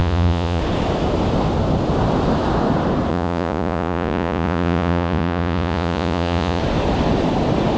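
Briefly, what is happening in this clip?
Wind buffeting the microphone over surf breaking on the beach, a steady rushing noise heaviest at the low end.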